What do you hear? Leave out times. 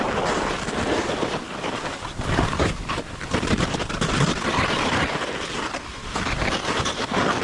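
Skis hissing and scraping down a steep snow face of fresh powder over hard ice, growing louder and fading in surges with each turn, with wind buffeting the helmet microphone.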